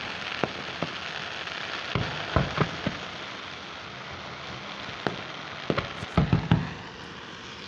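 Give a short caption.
Fireworks display: a string of sharp bangs from bursting shells over a steady hiss.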